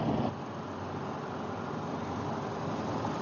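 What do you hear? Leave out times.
Skoda Karoq compact SUV driving, its engine hum and tyre noise on paving and asphalt.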